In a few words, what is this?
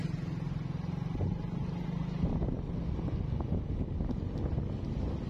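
motorcycle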